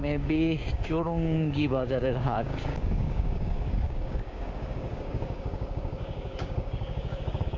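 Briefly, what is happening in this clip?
Motorcycle engine running steadily at low road speed, heard from the rider's seat.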